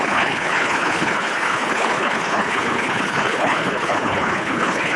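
Audience applauding, steady clapping held at an even level throughout.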